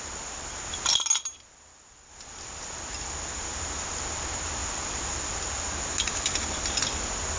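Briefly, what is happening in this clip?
Scattered light metallic clicks and clinks of small pump parts being handled and set down on a workbench, over a steady background hiss.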